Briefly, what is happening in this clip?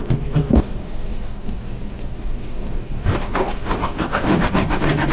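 A scrub pad rubbing and scraping over a grease-caked stovetop in quick back-and-forth strokes.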